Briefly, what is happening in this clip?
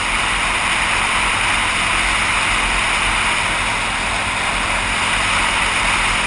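Wind rushing over a helmet-mounted microphone as a dirt bike cruises at steady road speed, its engine running evenly underneath. The rush of wind stays loud and unchanging throughout.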